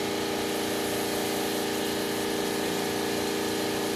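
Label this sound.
electric motor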